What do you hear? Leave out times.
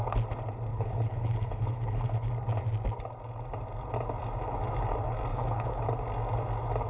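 Wind buffeting a handlebar-mounted action camera on a moving bicycle, a steady low rumble mixed with tyre and road noise.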